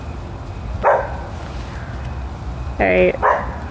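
A dog barking: single short, sharp barks about a second in and again near the end, with a brief voice-like sound just before the second bark.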